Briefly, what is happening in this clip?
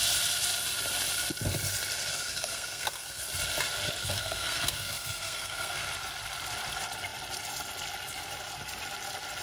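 Butter and sliced peaches sizzling in a stainless steel saucepan, with a spoon knocking against the pan a few times.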